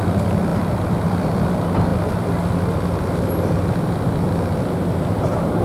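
Steady low drone of distant engines, like passing vehicles, with a single short click about two seconds in.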